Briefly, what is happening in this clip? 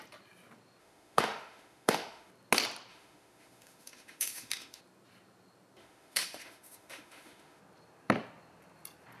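Hatchet splitting kindling on a wooden chopping block.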